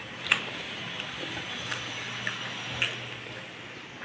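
Close-up eating sounds: chewing with sharp wet smacking clicks about every half second to a second, and rice being squished and mixed by hand on a steel plate.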